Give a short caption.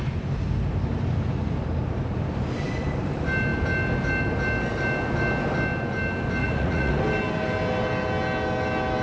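Air horn of an approaching EMD GP38-3 diesel locomotive sounding for the grade crossing.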